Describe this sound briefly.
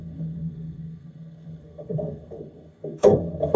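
Electric tram running at low speed: a steady low hum.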